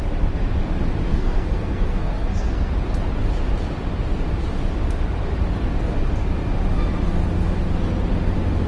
Crossland Rd, Reading, UK - Abbey Amphitheatre
10 minute meditation sitting at the bottom of the small amphitheatre behind Reading Library (spaced pair of Sennheiser 8020s with SD MixPre6)
8 November 2017, ~13:00